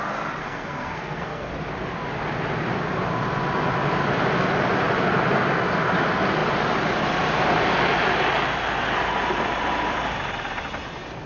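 A car driving along a street and pulling over. The engine and tyre noise grows louder, then drops away as the car slows near the end.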